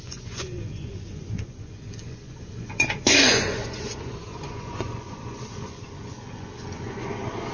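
Low steady rumble of an idling motor vehicle, with one sharp knock a little over three seconds in.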